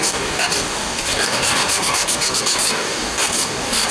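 Hand nail file rasping over a gel nail in quick back-and-forth strokes, several a second. It is filing down lifted gel on one side of the nail.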